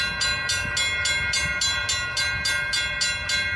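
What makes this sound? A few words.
crossing bell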